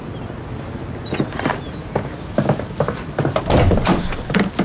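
Footsteps and a few knocks and thunks from a van's side door being handled. They start about a second in, and the loudest thunks come a little after three and a half seconds in.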